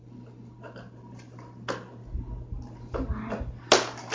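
Scattered plastic clicks and knocks as a toy dart blaster is handled and worked on with a screwdriver at its battery compartment. The loudest is a sharp clack about four seconds in.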